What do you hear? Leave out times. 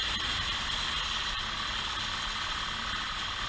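Motorcycle engine running steadily while riding at speed, with heavy wind rush on the microphone.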